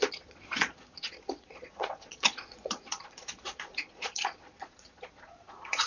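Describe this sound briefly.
Close-miked eating sounds of two people chewing mouthfuls of Korean snack food: an irregular run of wet clicks and smacks.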